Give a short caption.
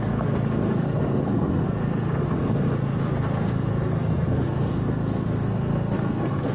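A motor scooter being ridden steadily along a rough country road. The engine hum runs under dense, steady wind and road noise.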